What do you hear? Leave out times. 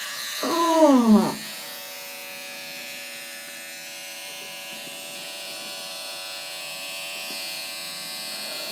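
Electric toothbrush buzzing steadily while brushing teeth.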